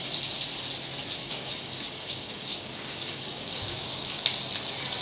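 Oil sizzling steadily in a kadai where garlic, tomatoes, green chillies and curry leaves are frying, with crackling pops that grow louder from about four and a half seconds in.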